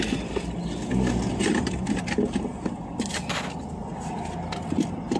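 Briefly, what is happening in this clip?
Petrol station fuel dispenser: a steady low hum with several sharp clicks and knocks as the fuel nozzle is handled and hung back on the pump.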